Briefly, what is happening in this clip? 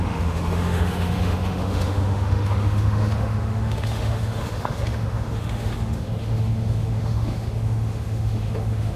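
An engine's steady low drone, with a faint noisy hiss and scattered light ticks over it.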